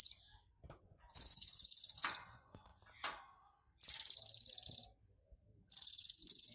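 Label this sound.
sunbird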